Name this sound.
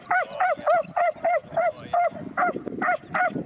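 dog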